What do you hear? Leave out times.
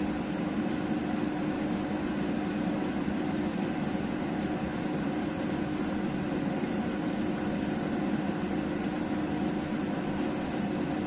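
A steady, unchanging hum with one constant low tone, heard over a pan of chicken-wing and potato curry simmering on the stove.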